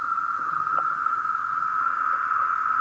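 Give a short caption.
Male 17-year periodical cicada (Magicicada) singing with its tymbals.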